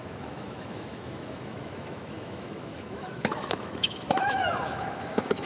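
Hushed indoor arena crowd, then tennis ball strikes: a few light ball bounces, a sharp racket hit about four seconds in with a drawn-out vocal shriek from the player, and two more quick ball impacts near the end.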